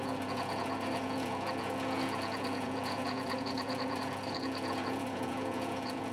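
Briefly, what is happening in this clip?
Benchtop drill press running steadily as its twist drill bit cuts into a steel block, a constant motor hum under the scraping of the cut.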